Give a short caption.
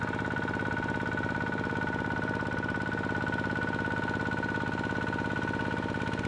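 Kubota ZT single-cylinder diesel engines of two-wheel walking tractors running under load as they drag cage wheels and a leveling board through paddy mud, a steady knocking engine note.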